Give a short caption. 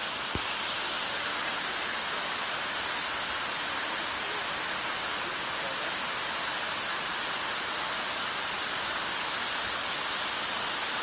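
Steady rushing of a tall waterfall pouring down a cliff face.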